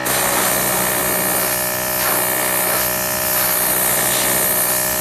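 Airbrush spraying paint: a steady hiss of air starting about a quarter second in, over the steady hum of a small airbrush compressor motor.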